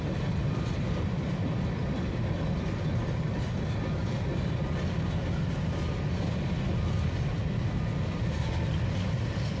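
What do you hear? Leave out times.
Freight train of covered hopper cars rolling steadily past: a continuous rumble of steel wheels on rail with irregular clatter.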